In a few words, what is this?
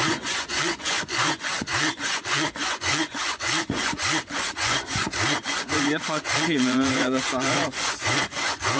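hand saw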